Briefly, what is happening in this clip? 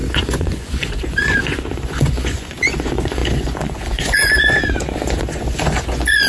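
Mother Maine Coon cat purring steadily while her two-week-old kittens nurse, with frequent short, high squeaky mews from the kittens, each rising and falling in pitch.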